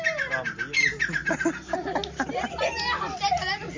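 Young children's voices chattering and calling out, with a few short bird chirps mixed in.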